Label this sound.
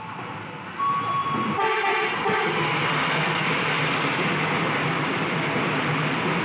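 train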